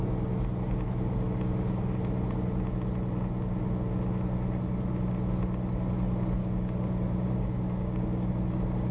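Peterbilt 379 tractor cruising at highway speed, heard inside the cab: a steady, unchanging engine drone with road noise.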